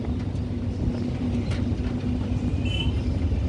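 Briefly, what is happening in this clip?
Road traffic heard from the back of a moving truck: steady engine and road rumble.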